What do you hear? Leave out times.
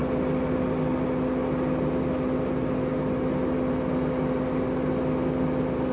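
Grain auger running steadily while it draws wheat out of a hopper-bottom truck trailer: a constant, loud mechanical drone with a steady hum.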